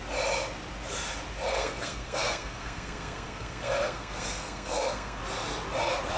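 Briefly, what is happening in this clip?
A person breathing hard and forcefully during kettlebell snatches.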